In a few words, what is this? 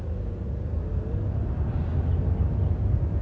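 car interior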